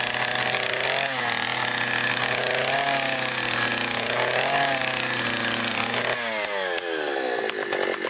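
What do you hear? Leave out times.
Oshima 2PS earth auger's 54 cc two-stroke petrol engine running loud as its 100 mm bit drills into hard, stony soil.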